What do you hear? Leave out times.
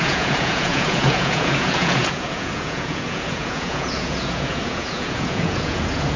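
Water running steadily from the row of spouts of a public fountain into its stone troughs, with short bird chirps now and then.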